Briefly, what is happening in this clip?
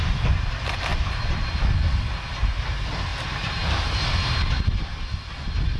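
Victorian Railways K class 2-8-0 steam locomotive drawing a mixed train slowly up to and past the microphone.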